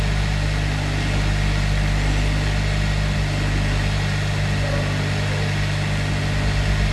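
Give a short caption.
Steady low electrical hum with a faint fan-like hiss from the repair bench.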